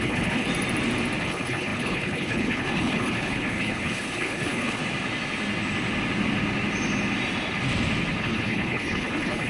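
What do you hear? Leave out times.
Milling machine running with a fly cutter cutting wrench flats into a steel hydraulic shaft.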